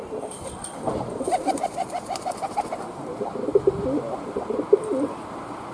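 Feral rock pigeon calling: a quick run of short cooing notes, then a second, more uneven run a second or so later.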